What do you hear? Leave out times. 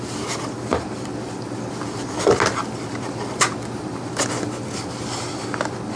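A cat scratching and worrying at an empty cardboard box.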